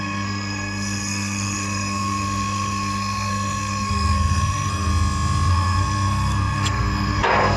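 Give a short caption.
Steady electric hum from the scissor lift's 3 HP hydraulic power pack motor and pump.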